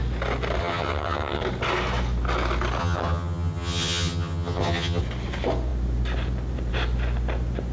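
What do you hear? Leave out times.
Small scissors snipping through a sheet of drawing paper in short, irregular cuts.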